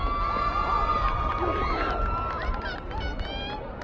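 Several high-pitched voices shouting and cheering, one long held call over about the first two seconds, tailing off toward the end, over a low rumble of wind on the microphone.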